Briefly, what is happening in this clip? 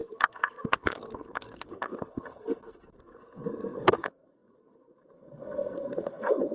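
Muffled underwater water noise picked up through a waterproof camera housing while snorkellers swim around it: a hollow, steady rush with sharp knocks now and then.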